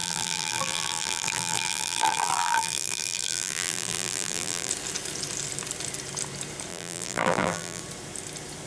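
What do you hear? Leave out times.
Sockeye salmon fillets sizzling in a frying pan.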